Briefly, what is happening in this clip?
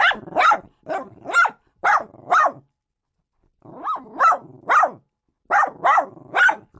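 A small dog barking over and over.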